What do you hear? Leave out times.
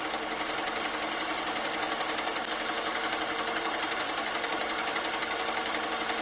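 8mm film projector running, its film-transport mechanism making a steady, rapid mechanical clatter.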